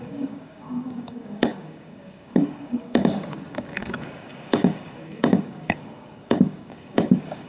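Sharp clicks from a computer mouse and keyboard, about a dozen in all, mostly in close pairs, with near silence between them.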